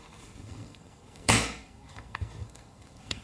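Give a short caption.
Irregular clicks, taps and scrapes of a pocket knife's flat tool being worked into the seam of a plastic remote-control case to pry its halves apart.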